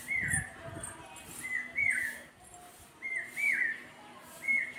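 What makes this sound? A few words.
animal call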